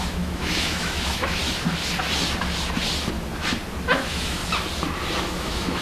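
Absorbent quick-dry towel wiped back and forth across a smooth wood-look floor: repeated rubbing strokes, a few each second, with a couple of short squeaks.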